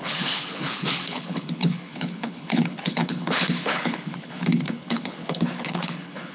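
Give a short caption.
Hand wrenches working steel door-hinge bolts on a tractor cab: irregular metallic clicks and clinks.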